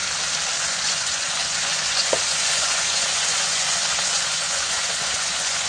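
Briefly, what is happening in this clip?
Pork belly and kimchi sizzling steadily in an oiled frying pan, with a few sharp clicks of tongs and scissors against the pan.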